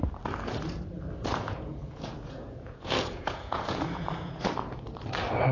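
Footsteps on the floor of a disused railway tunnel, an uneven step roughly every half second to a second.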